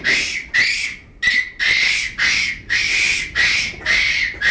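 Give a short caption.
Japanese macaques calling.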